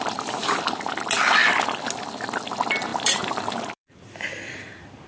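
A pot of duck curry bubbling on the boil, with a few sharp clicks; the sound cuts off suddenly about four seconds in.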